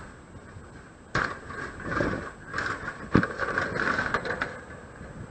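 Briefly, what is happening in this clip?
Scraping and rattling of a wire crab trap being handled, picked up by a camera ziptied to the trap.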